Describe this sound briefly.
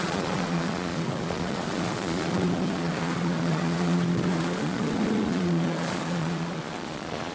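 Powerboat engines running at speed past the listener.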